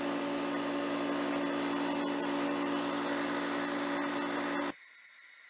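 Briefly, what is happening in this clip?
Top Craft TCK 182 tankless portable air compressor running with a loud, steady hum.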